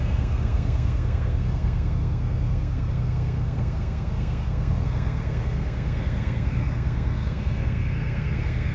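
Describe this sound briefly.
Pickup truck moving slowly, heard from inside the cab: a steady low drone of engine and road noise.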